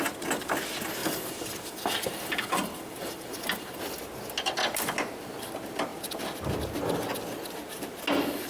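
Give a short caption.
Irregular light clicks and metallic taps, a few sharper than the rest, of mounting bolts being handled and started by hand into a car's radiator support.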